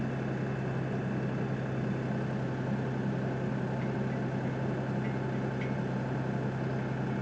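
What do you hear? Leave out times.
Compact tractor's diesel engine running at a steady speed, with a low, even hum, while its PTO post hole auger is lowered into the hole it is digging.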